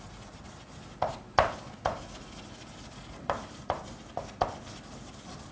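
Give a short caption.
Chalk writing on a blackboard: a string of short, irregular taps and scrapes as a line of handwriting goes up.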